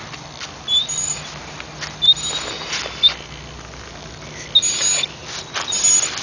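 Short, high-pitched animal squeaks, repeated several times at uneven intervals, with brief breathy rustles between them.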